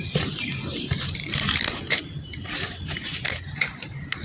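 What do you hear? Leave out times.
Pruning shears snipping through rotten adenium roots: a few sharp, short snips.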